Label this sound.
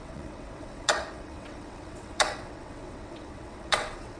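metronome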